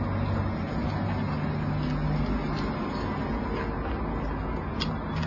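A small dog eating from a ceramic bowl, a few faint short clicks as it chews, over a steady low hum and rumble.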